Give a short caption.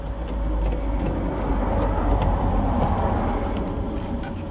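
Worm-drive hose clamp being fitted and tightened with a screwdriver around a car's steering column: scattered light clicks and scrapes over a faint steady hum.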